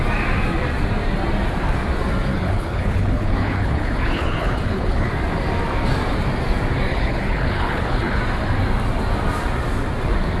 Banqiao District, New Taipei City - At the station mall
10 November 2012, 14:58